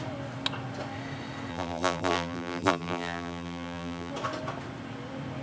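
A few light metallic clicks as small parts are handled: a steel locating pin and a bearing shell being fitted into a machined aluminum block. A steady low hum runs underneath.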